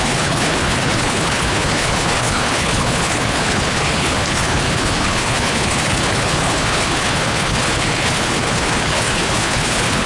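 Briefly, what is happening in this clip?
Steady rain, an even hiss with a few faint drop ticks.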